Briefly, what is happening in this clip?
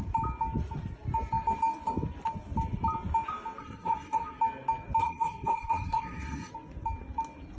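Metal neck bells on camels clanking in quick irregular runs as the animals move their heads, ringing at two pitches, one a little higher than the other. Low rumbling noise comes and goes underneath.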